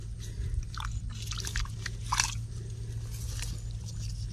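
Rice straw and stubble rustling and crackling as a hand rummages through it in shallow muddy paddy water, in scattered short crackles, the loudest about two and a half seconds in.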